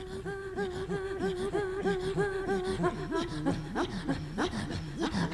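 Inuit throat singing fades in: a held sung tone pulsing about four times a second, which breaks about halfway through into quick low grunting sounds with a few sharp upward swoops.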